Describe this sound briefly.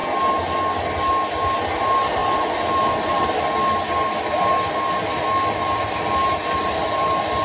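Model trains running on a layout: a steady mechanical hum and rumble.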